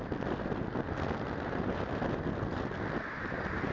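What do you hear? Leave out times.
Steady wind buffeting the microphone of a bicycle-mounted Mobius action camera while riding, a loud, even rushing noise.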